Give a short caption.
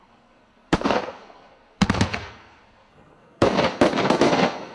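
500-gram consumer fireworks cake firing aerial shots.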